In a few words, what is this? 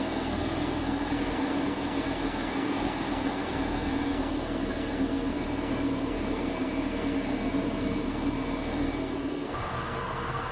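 car engine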